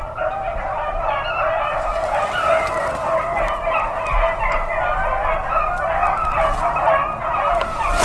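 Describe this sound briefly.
A pack of beagles baying in full cry while running a rabbit: a steady chorus of many overlapping, wavering hound cries.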